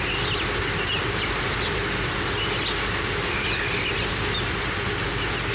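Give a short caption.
Outdoor ambience: a steady low hum and rumble with many short, high chirps scattered throughout.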